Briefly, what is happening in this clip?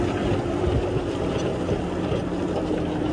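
Diesel engine of a Shantui crawler bulldozer running under work.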